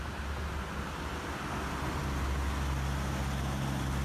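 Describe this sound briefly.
Ambulance van driving past.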